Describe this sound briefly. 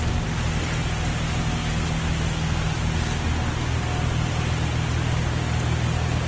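Steady rain coming down hard, an even hiss with no breaks, over a steady low hum.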